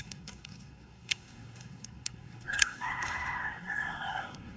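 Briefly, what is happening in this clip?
Pruning shears snipping small shoots off a fig tree trunk.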